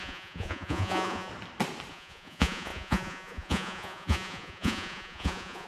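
Basketball bouncing on a sports hall floor during play: a steady dribble of roughly one to two bounces a second, each thud ringing on in the echoing hall.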